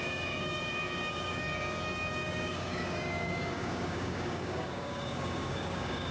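Train running past with a continuous low rumble. Over it a high, steady tone with several stacked pitches holds until about two and a half seconds in, then fades.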